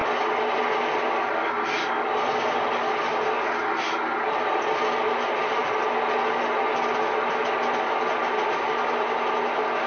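Ridgid K-60 sectional sewer machine's electric motor running steadily as it spins 7/8-inch cable down a clogged drain line, with a few brief clicks about one and a half and three and a half seconds in.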